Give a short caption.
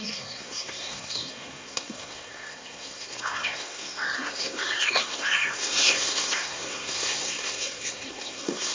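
Dry bamboo leaves and branches rustling as they are handled and set into a bamboo fence, loudest in a couple of bursts. Birds call over it.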